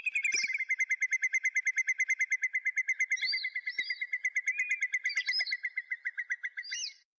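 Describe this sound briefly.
Looped lure recording of a curlew's ('gajahan') call. Long, fast bubbling trills hold a steady pitch.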